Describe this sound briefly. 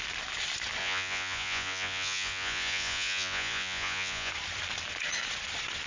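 Light rain pattering on wet foliage: a steady soft hiss with scattered drip-like ticks.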